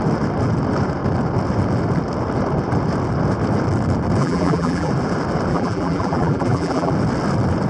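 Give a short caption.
Strong wind blowing across the microphone: a loud, steady rushing noise with a deep rumble.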